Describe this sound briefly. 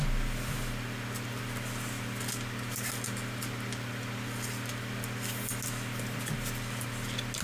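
Trading card box and packs being handled and opened.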